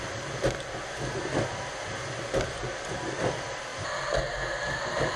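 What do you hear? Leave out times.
K'Nex roller coaster in motion: plastic cars and track rattling steadily.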